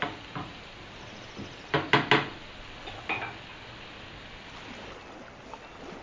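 Diced tomatoes sizzling in a frying pan as they cook down and release their juice, while a wooden spatula stirs and knocks against the pan. The loudest knocks come in a quick cluster about two seconds in, and the sizzle turns fainter near the end.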